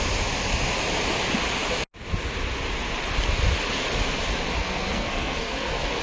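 Sea surf washing on the beach with wind on the microphone, a steady rushing noise that drops out for an instant about two seconds in.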